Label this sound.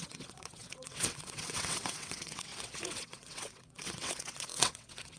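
plastic packaging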